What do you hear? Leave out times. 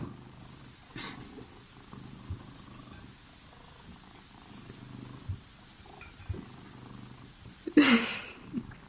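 Cat purring in a low, pulsing hum, with a few sharp knocks on the table.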